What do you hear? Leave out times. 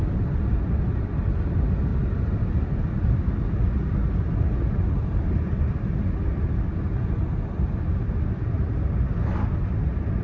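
Car driving on the road: steady engine and tyre rumble.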